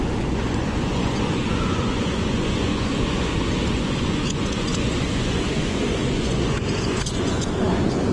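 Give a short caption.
Steady rushing of a mountain stream in a gorge: one constant, even noise with no pitch or rhythm.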